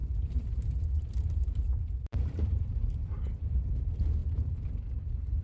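Loud, steady low rumble inside a passenger van driving on a rough unpaved mountain road, with a side window slid open. The sound drops out for an instant about two seconds in.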